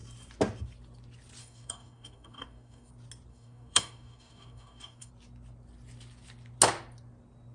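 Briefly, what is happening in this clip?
Scattered metallic clinks and knocks as steel valves, springs and tools are handled against the aluminium casting of a Ford 4R100 auxiliary valve body on a metal workbench. They come a few at a time.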